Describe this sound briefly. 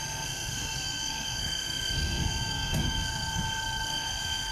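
Fire engine's engine and pump running.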